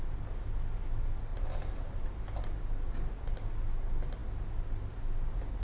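A computer mouse clicking about five times, several as quick double clicks, as alarm-list column headers are clicked to re-sort the list, over a low steady hum.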